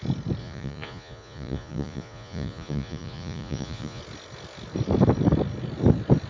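Wind rumbling on the microphone of a moving bicycle, in irregular gusts that grow louder over the last two seconds.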